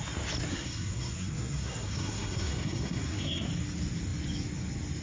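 Crickets chirping steadily in a night-time chorus, with a constant low rumble underneath.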